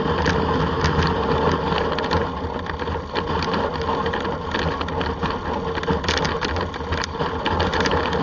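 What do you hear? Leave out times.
Steady rumbling ride noise from a camera mounted on a bike or vehicle travelling along a snowy trail, with a constant hum and scattered rattles and clicks.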